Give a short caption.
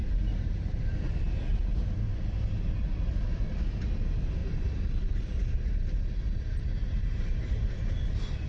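Freight train cars rolling past, a steady heavy rumble of wheels on rail.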